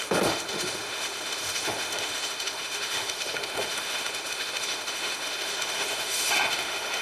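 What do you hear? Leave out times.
Cornstarch sauce sizzling as it is poured into a hot wok of beef, broccoli and mushrooms.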